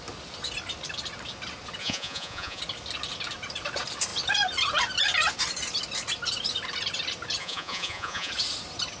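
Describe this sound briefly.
Light scattered clicks and clinks of a bicycle chain and hand tools being handled.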